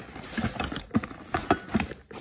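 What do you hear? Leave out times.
Nylon school backpack rustling, with a run of irregular knocks and taps as a plastic case and folders are pushed into it by hand.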